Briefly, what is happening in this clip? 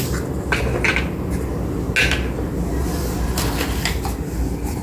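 Small plastic toy teacups and saucers being set down and handled, giving light scattered clicks and taps.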